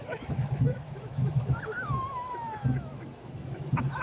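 Roller coaster ride noise: wind buffeting the phone's microphone over the low running noise of the coaster train. There is a laugh near the start, and a long falling tone about two seconds in.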